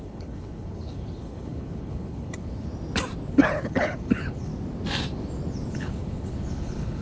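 A water canteen being handled and opened: a handful of short clinks and knocks about three to four seconds in, over a steady low outdoor rumble.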